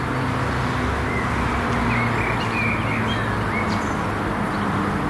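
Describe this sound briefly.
Outdoor ambience.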